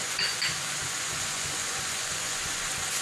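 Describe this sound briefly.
Onion-tomato masala sizzling steadily in an aluminium kadhai.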